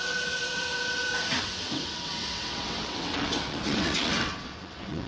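Door-closing warning on a Z5300 commuter electric train: a steady beeping tone for about two seconds, then the carriage's sliding doors close with a hiss and a clunk, shutting with a loud bang about four seconds in.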